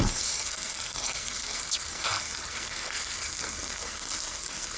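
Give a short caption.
Eggs sizzling in a nonstick frying pan while a fork stirs them and taps and scrapes the pan, scrambling the broken yolks.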